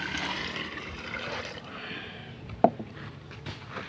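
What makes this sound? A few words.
pouring liquid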